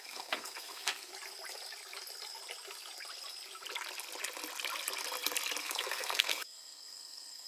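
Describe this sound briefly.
Running water trickling and splashing, with irregular louder splashes throughout.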